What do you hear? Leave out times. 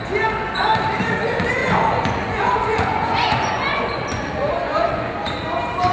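A basketball bouncing on a hardwood gym floor during play, with voices in the gym throughout.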